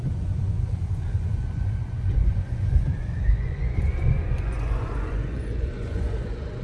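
Low, steady vehicle rumble, with a faint whine rising slowly in pitch over the first few seconds.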